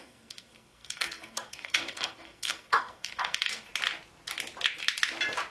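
Corrugated plastic split-loom conduit around a wiring harness crinkling and clicking as it is handled and bent, a rapid irregular run of sharp clicks and rustles.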